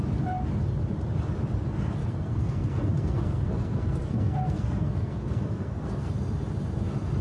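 Diesel locomotive 401Da running along the track, heard from its cab: a steady low engine drone mixed with the rumble of the wheels on the rails. A faint high whine comes in near the end.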